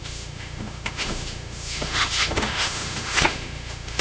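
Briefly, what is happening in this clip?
A picture book being handled and its pages turned: irregular soft paper rustles and light taps.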